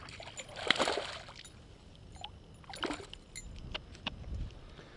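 Water splashing and sloshing beside a kayak, loudest about a second in and again about three seconds in, with a few light clicks near the end.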